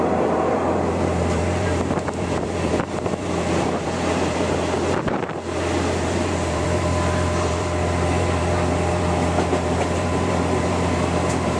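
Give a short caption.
Passenger train running, heard from inside a carriage with open windows.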